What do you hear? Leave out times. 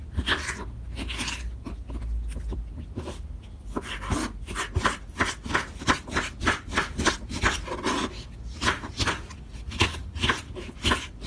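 A knife cutting young prickly pear (nopal) cactus paddles on a wooden cutting board.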